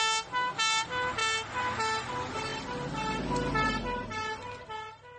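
Two-tone siren of a Dennis RS fire engine alternating quickly between two notes as the truck drives past. The rumble of its diesel engine swells in the middle while the siren fades, and both stop shortly before the end.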